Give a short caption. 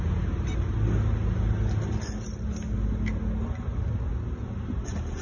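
A steady low hum, like a running motor or engine, with scattered light clicks and clatter from plastic and metal parts being handled.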